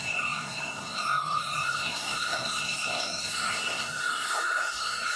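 Black & Decker plunge router with a 20 mm flat bit running at a high whine while cutting a channel in the wooden sled base, its pitch wavering slightly as the bit takes load. Near the end it is switched off and the whine starts to fall in pitch as the motor winds down.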